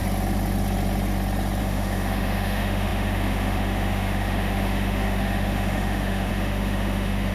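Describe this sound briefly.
Massey Ferguson GC1705 subcompact tractor's three-cylinder diesel engine running steadily, heard from the operator's seat while the loader and pallet forks work brush.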